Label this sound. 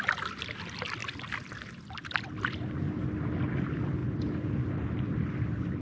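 water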